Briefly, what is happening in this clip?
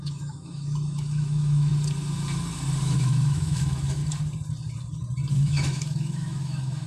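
A motor vehicle engine running steadily, swelling and easing a little in loudness.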